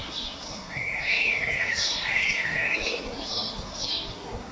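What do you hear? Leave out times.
Forest birdsong ambience: several small birds chirping in quick runs of short high notes and brief warbled phrases, over a steady low background hiss.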